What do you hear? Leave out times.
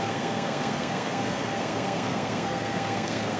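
Steady, even hiss with a faint constant hum, and a few faint clicks.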